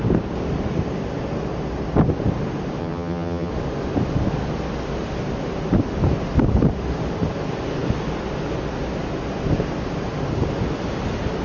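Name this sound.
wind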